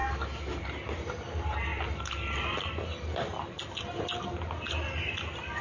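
Close-miked mukbang eating sounds: wet chewing and biting on bakso meatballs and raw chili, with scattered sharp clicks from the mouth and spoon, over a low hum.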